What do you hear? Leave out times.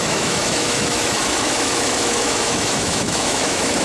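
Eurocopter EC135 P1 helicopter, its twin Pratt & Whitney turbines and rotor running loud and steady as it lifts off the pad and flies overhead.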